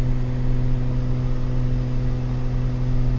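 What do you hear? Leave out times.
Steady drone of the Beechcraft G58 Baron's twin piston engines and propellers heard inside the cockpit: a constant low hum with several steady tones above it, not changing in pitch.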